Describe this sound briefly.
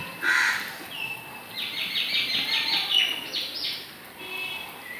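Birds calling.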